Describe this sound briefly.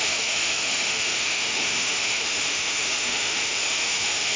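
Overhead stone block-cutting saw cutting through a granite block under water cooling.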